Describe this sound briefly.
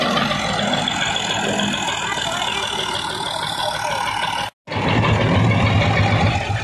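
Tractor diesel engine running while it pulls a trolley loaded with cotton stalks. The level changes abruptly several times.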